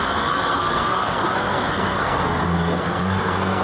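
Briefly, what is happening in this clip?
Motor vehicle engine running under a steady hiss of rain and traffic.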